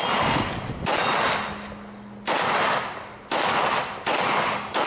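CZ Shadow 2 9mm pistol firing six shots at an unhurried pace, roughly one a second, each sharp report trailing off in a short echo.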